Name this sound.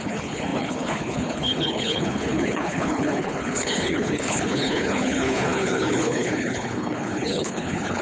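street ambience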